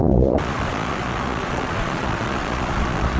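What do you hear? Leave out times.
Water splashing in irregular bursts as a hooked fish thrashes at the surface, with wind buffeting the microphone.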